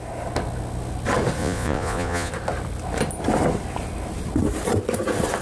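Kraft packing paper and a cardboard box being handled, with scattered irregular rustles and light knocks.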